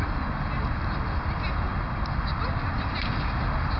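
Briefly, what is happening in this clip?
Steady low rumbling outdoor noise.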